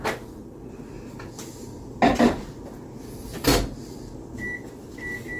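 Microwave oven being loaded and set: a few knocks and clunks, then the door shutting with a sharp click about three and a half seconds in, followed by a quick series of short, high keypad beeps as the cooking time is keyed in.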